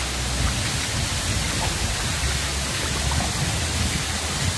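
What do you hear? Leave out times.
Runoff water pouring and splashing down into the tunnel: a steady hiss like heavy rain.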